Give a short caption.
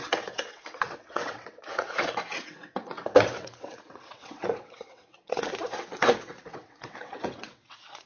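Cardboard box packaging handled and pulled apart by hand: irregular rustling, scraping and crinkling of paperboard flaps and inserts.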